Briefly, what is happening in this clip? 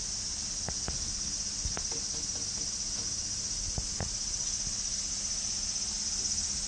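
Steady, high-pitched chorus of singing insects.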